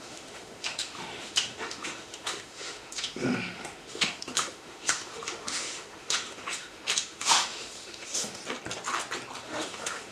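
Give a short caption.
Close-up eating sounds of rice and chicken curry eaten by hand: wet chewing and lip smacks in an irregular run of sharp clicks, with a few louder smacks or slurps.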